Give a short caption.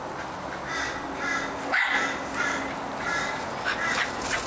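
Australian Terrier barking in short volleys of a few sharp, high barks.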